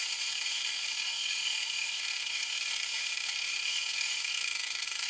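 Stainless steel camp pot, aluminium tent-stake supports and stainless cutlery-caddy stove rattling together over a lit Trangia alcohol burner, a steady, rapid metallic racket as the setup heats. The owner puts it down to the stainless steel and aluminium expanding at different rates in the heat.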